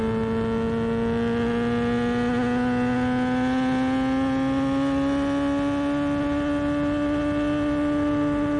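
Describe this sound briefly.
Kawasaki ZX-10R inline-four with an SC-Project exhaust running at steady high revs.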